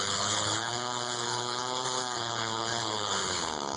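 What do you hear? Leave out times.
Echo CS-500VL two-stroke chainsaw with a 20-inch bar cutting through a large red oak slab, its engine running at high speed under load.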